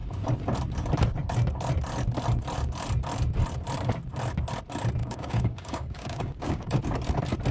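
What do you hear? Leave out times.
Ratchet wrench clicking rapidly and without a break while a subframe bolt is tightened to draw a new rubber subframe bushing up into the subframe.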